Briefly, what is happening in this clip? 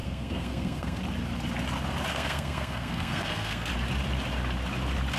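Off-road 4x4 engine running under load, its revs rising and falling, with a number of sharp knocks and cracks along the way.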